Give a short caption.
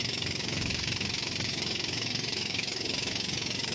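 Engine of the towing boat running steadily under way, with a loud, even hiss of wind and rushing wake water over it.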